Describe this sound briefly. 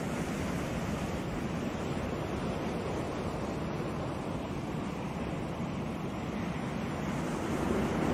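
Ocean surf.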